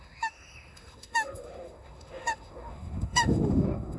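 A goose honking over and over, short calls about once a second. A louder low rumble, like wind on the microphone, swells in the second half.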